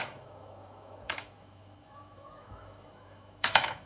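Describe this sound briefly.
Knife cutting through a log of soft pizza dough and knocking on the silicone pastry mat beneath. There are three sharp knocks.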